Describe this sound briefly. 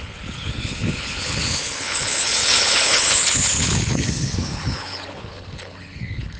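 High electric whine of Traxxas Rustler VXL RC trucks' brushless motors under throttle.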